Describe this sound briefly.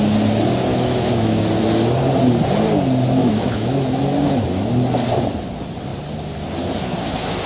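Yamaha jet ski's engine revving and pulling away through shallow surf, its pitch rising and falling with the throttle, over the rush of water spray.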